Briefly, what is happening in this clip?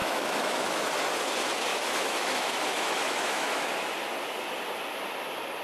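Tohoku Shinkansen bullet train passing through a station at speed.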